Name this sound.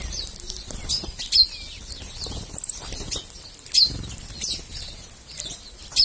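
birds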